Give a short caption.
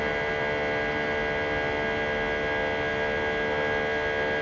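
Airbus A320 turbofan engine at climb power, heard inside the cabin beside the wing: a steady drone with several fixed whining tones over a low rumble.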